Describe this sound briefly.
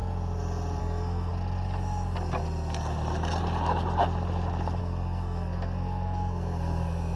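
Takeuchi TB014 mini digger running steadily, its hydraulics whining up and down in pitch as the arm and bucket are worked. The bucket scrapes over gravel and mud in several spells, with a few sharp clunks.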